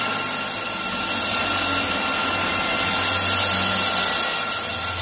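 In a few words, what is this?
metal lathe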